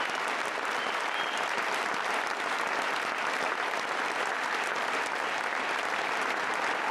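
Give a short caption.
Large theatre audience applauding densely and steadily, a long closing ovation for the cast at the curtain call.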